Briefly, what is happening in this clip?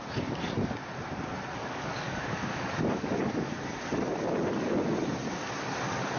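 Outdoor vehicle noise, with wind buffeting the microphone as a steady rushing noise.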